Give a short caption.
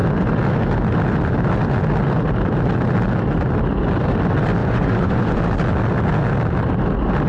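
Longboard wheels rolling over the street.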